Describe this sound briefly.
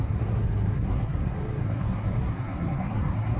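Steady low drone of diesel engines, a tractor towing a truck through snow, heard from inside the truck's cab.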